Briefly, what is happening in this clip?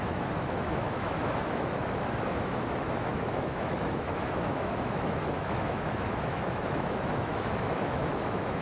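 Steady loud rush of airflow over the on-board camera's microphone as a Phoenix 1600 radio-controlled glider flies.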